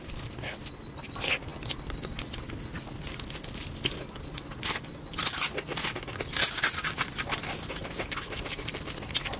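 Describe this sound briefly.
Close-miked eating sounds: chewing, lip smacks and wet mouth clicks, coming in irregular bursts, with a few sharper clicks.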